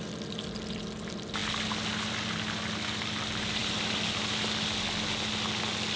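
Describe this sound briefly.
Oil sizzling steadily around a large masala-coated seer fish shallow-frying in a pan, with a steady low hum underneath.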